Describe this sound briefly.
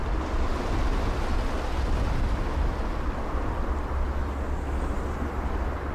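Steady outdoor ambience.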